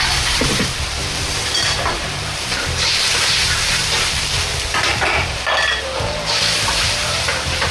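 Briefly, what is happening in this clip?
Sweet-and-sour sauce sizzling hard in a hot wok as it comes to the boil, the hiss swelling and easing in waves. A metal ladle stirs it, scraping and clinking against the wok several times.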